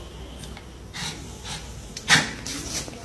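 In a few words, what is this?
dog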